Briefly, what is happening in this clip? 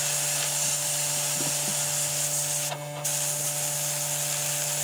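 A small power tool running at a steady speed with a continuous rubbing, grinding sound, as in abrasive work on a restoration.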